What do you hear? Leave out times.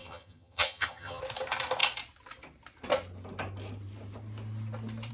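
A hand wrench clicking and clinking on metal suspension and brake-line fittings as a fitting is loosened.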